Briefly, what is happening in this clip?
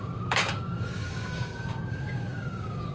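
Distant police sirens wailing, several overlapping, their pitches slowly rising and falling.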